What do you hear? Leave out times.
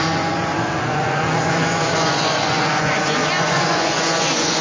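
Several junior racing karts' small two-stroke engines running together as the karts pull off the grid on a rolling start, a steady blend of overlapping engine tones.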